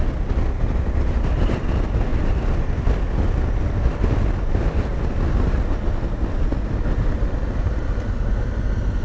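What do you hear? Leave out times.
Honda Africa Twin motorcycle riding at road speed: wind rushing over the microphone with the parallel-twin engine running underneath.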